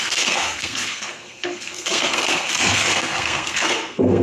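Clear plastic bag crinkling and rustling in irregular bursts as a soundbar is handled in its wrapping and foam packing. A sudden knock comes about four seconds in.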